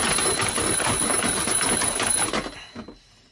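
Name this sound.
alarm clock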